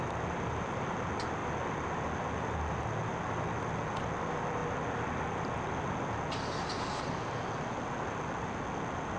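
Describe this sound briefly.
Steady outdoor background noise like distant road traffic.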